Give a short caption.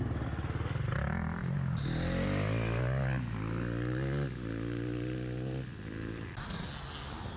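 Off-road motorcycle engines.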